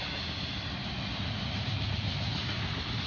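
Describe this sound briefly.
Double-stack intermodal container cars of a freight train rolling past: a steady rumble and rattle of steel wheels on the rails.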